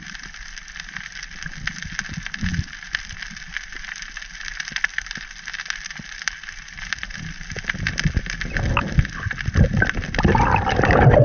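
Underwater ambience picked up by a diver's camera on the seabed: a faint steady hiss with many small scattered clicks. In the last couple of seconds, as the diver swims up to the surface, rushing and sloshing water noise grows louder.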